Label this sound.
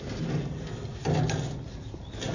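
garden work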